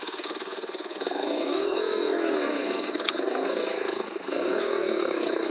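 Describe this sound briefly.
Small motorcycle engine revving up and down in repeated surges.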